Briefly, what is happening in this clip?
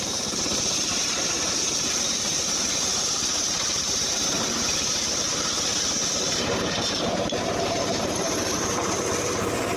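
Homemade table-mounted circular saw running and ripping a teak beam lengthwise into boards: a loud, steady machine noise with a high whine that shifts in pitch a few times.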